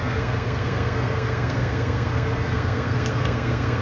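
Steady low mechanical hum at an even level, with a few faint ticks about three seconds in.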